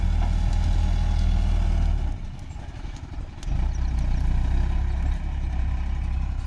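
Mahindra Arjun tractor's diesel engine running steadily, going quieter for about a second early in the middle and then picking up again.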